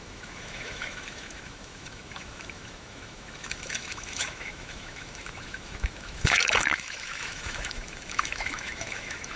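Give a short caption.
Small sea waves sloshing against a camera floating at the water surface. A low, steady wash is broken by loud splashes as waves break over it.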